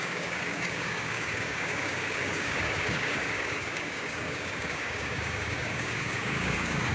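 Steady rain, a constant hiss. Near the end a motorcycle's engine comes in low under the rain as the bike rides past.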